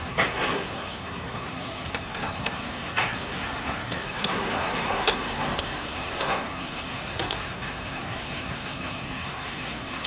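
Metal chopsticks clicking and scraping against a metal pan of tteokbokki and a plastic ladle, with a few short breathy puffs of blowing on the hot food, over a faint steady high hum.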